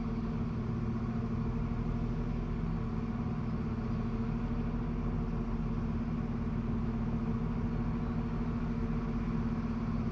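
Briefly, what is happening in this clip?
A steady, unchanging motor hum with a strong low tone and several overtones, holding the same pitch and level throughout.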